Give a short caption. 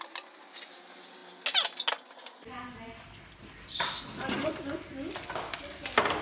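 Rice-flour bánh xèo batter sizzling in a hot nonstick frying pan, mixed with clinks and knocks of pans, a glass lid and chopsticks on the stove.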